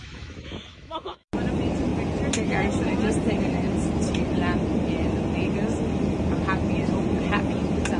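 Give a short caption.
A short laugh over quiet street sound.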